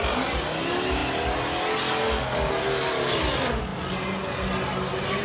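Burnout vehicle's engine revving hard, its pitch swinging up and down repeatedly, over the continuous hiss and screech of spinning rear tyres.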